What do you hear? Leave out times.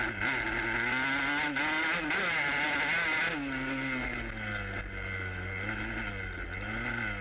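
Dirt bike engine heard from its handlebars, revving up and dropping back over and over as the bike is ridden hard around a motocross track.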